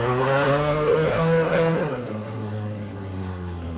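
Ford Mustang's engine accelerating hard through a cone course, its pitch rising for about a second and a half. About two seconds in the throttle comes off, and the engine falls back to a lower, quieter run.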